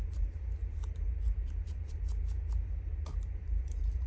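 Small round ink blending tool dabbed quickly against the edge of a paper strip, a run of light taps about four to five a second that thins out near the end. A steady low hum runs underneath.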